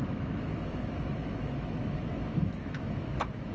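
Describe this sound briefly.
Car engine and tyre noise heard from inside the cabin while driving slowly: a steady low hum, with three brief hissing rushes spread through it.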